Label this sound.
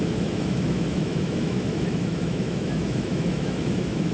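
airplane cabin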